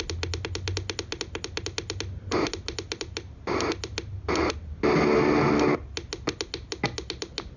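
Hart HPAD01 portable radio being tuned down the FM band with the tune button held. A rapid run of clicks, several a second, as it steps from frequency to frequency, broken by short snatches of static or station sound. The longest snatch comes about four and a half seconds in.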